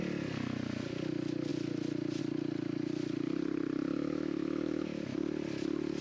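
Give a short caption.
Honda CRF250L's single-cylinder four-stroke engine running under way on a dirt trail, its pitch rising and falling again and again with the throttle.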